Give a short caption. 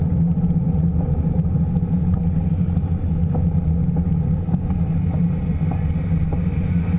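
Steady low rumble of wind and rolling noise on the microphone of a camera riding on a moving bicycle, muffled, with almost nothing in the high end.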